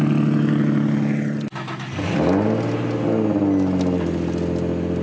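Infiniti G35 V6 engines: first a G35 sedan idling steadily; after a cut about two seconds in, another G35's engine, heard from inside the cabin, rises in revs and then settles back toward idle.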